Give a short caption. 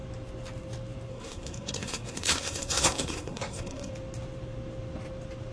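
Trading cards being handled and flicked through by hand.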